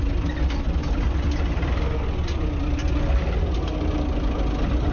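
UTB 445 tractor's diesel engine running steadily, heard from inside the cab, with a few brief clicks over it.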